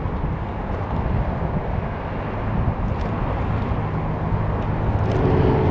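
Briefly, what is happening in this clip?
Engines of a group of low-flying airplanes.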